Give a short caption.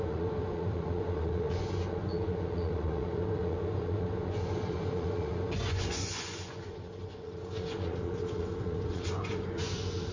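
Steady hum of an M7 electric railcar heard from inside its restroom.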